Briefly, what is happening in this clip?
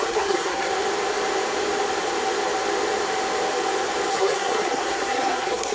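TIG welding arc on thin sheet steel, a steady hiss with a hum, as filler rod is fed in to fill torn, thinned-out metal along a seam.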